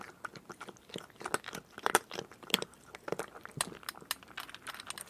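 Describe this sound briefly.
A cat chewing dry kibble.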